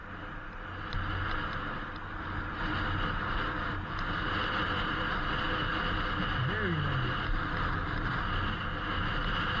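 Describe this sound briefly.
Riding noise from an Inmotion V8 electric unicycle on a paved street.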